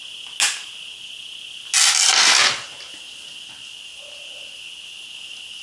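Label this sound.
wallet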